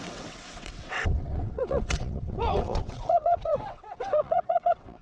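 Wind and snow noise rushing over a helmet camera's microphone while riding and falling through deep powder, turning to a heavy low rumble about a second in. A person's voice lets out short, repeated rising-and-falling cries in quick runs.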